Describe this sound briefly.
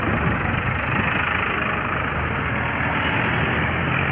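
Diesel tractor engines, a Farmtrac and a Mahindra 585 DI among them, running steadily as a column of tractors drives past, over a steady rush of road noise.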